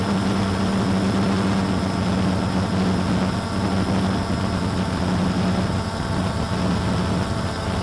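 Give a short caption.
DJI Phantom 2 quadcopter's motors and propellers droning steadily, heard close up from the camera it carries.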